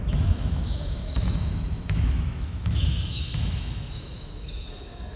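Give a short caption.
A basketball bouncing on a wooden gym floor, with players' sneakers squeaking in short high chirps as they run and cut, echoing in the hall.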